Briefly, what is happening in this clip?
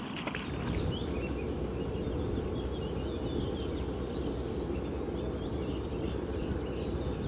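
Water splashing and swishing from a swimmer's front-crawl strokes.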